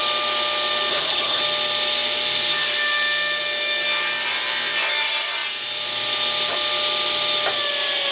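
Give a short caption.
Table saw running with a steady whine.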